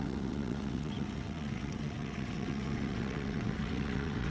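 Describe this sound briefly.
Boat motor running steadily.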